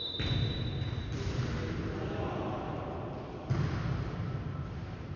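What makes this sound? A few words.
whistle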